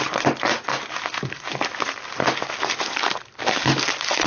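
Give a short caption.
Plastic bubble wrap and packing tape crinkling in irregular crackles as a heavily taped parcel is handled and worked open.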